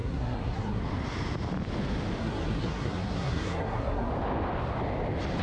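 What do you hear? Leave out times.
Wind buffeting the camera microphone during a parachute descent under an open canopy.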